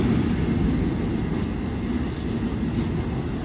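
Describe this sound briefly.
Freight train of tank wagons and sliding-wall wagons rolling past close by, a steady heavy rumble of wheels on rails.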